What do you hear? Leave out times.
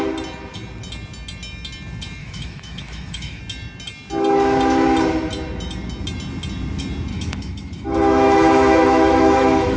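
Freight train's GE ES40DC lead locomotive blowing its horn in a series of blasts, several of them long, for a grade crossing.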